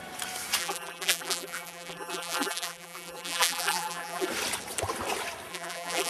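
Fast, shallow river water rushing and splashing over stone blocks, a steady wash broken by many short splashes.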